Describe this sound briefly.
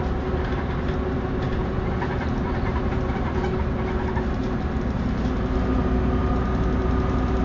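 Inside a MAN NÜ 283 low-floor bus while it drives: the diesel engine runs steadily, its pitch and level shifting slowly with load, and the bus body and fittings rattle and click throughout.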